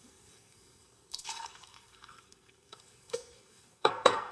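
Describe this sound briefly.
Water poured in short trickles from a small cup into small cups of water, with light clinks and taps as the cups are handled.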